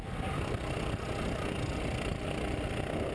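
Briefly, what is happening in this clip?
Go-kart engine at racing speed, heard from onboard the kart. Its pitch rises and falls as the driver accelerates and lifts through the corners.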